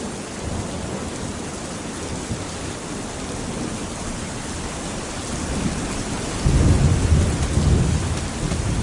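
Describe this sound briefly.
Steady rain falling, with low rolls of thunder.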